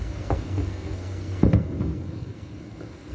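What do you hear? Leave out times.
Distant aerial firework shells bursting with deep booms at uneven intervals, about six or seven in all.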